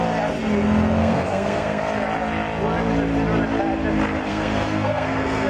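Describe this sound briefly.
Burnout car's blown V8 held at high revs.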